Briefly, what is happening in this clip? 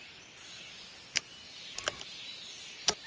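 Outdoor ambience with scattered short bird chirps, opening with a brief loud rush of noise.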